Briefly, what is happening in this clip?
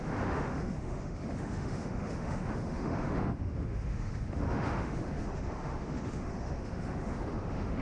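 Heavy wind buffeting the microphone of a camera worn by a skier at speed, with the hissing scrape of skis carving on firm groomed snow swelling several times as the skier turns.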